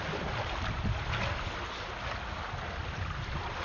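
Wind buffeting the microphone, with water rushing and splashing along the hulls of a small Hobie catamaran under sail.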